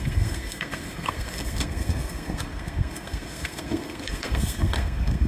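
Sheet of paper being folded and creased by hand into a paper airplane on a glass tabletop: soft rustling with scattered crisp crackles, the sharpest about four and a half and five seconds in.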